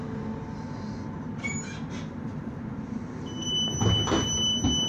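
CAF Urbos 3 tram standing at the platform with a low steady hum, then its door warning sounds: a steady high-pitched tone starting about three and a half seconds in, with a rumble of door movement just after.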